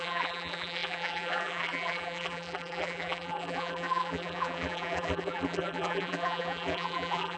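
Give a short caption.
Basketball game in a large hall: a ball bouncing on the court as it is dribbled, over a steady chatter of many voices from players and spectators.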